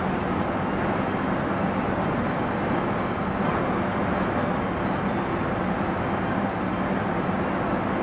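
Steady roar of a commercial kitchen stove's gas burner under a large pot of boiling soup, starting abruptly a moment in.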